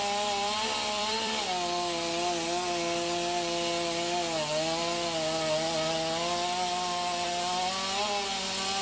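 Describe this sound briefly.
Two-stroke chainsaw running at high revs the whole time, its pitch wavering and dipping briefly under load as it cuts wood.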